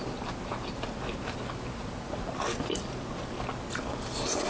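A person eating chewy jjolmyeon noodles close to the microphone: quiet chewing with small mouth clicks, a short slurp a little past halfway and a louder slurp near the end.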